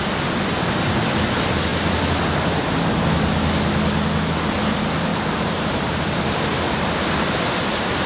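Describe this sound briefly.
Strong storm wind and rough lake surf making a steady rushing roar.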